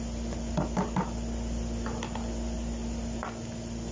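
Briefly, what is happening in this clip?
Wooden spatula knocking and scraping in a non-stick frying pan as chopped garlic is stirred into oil.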